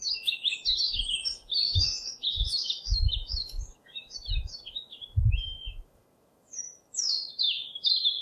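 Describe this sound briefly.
European robin singing.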